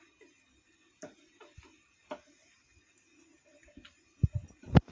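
Metal spoon stirring a thin batter in a glass bowl, with scattered light clicks and taps of the spoon against the glass, and a few louder, duller knocks near the end.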